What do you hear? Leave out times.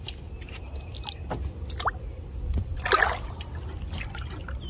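Pool water dripping and lapping, with a few small splashes and taps around the ladder.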